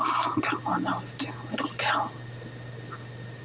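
A woman whispering or muttering under her breath for about two seconds, a little after the start, otherwise near silence.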